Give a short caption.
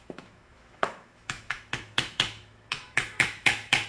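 Small hand hammer tapping on a tent-fabric wallet piece lying on a board on a wooden workbench.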